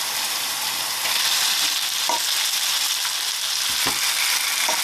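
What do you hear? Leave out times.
Marinated chicken pieces sizzling as they fry in hot oil with browned ginger and garlic in a non-stick frying pan.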